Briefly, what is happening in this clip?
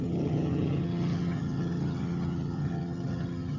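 Modified 110 cc pit bike's single-cylinder four-stroke engine running at steady revs.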